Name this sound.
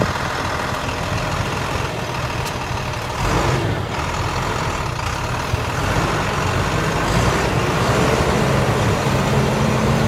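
diesel engine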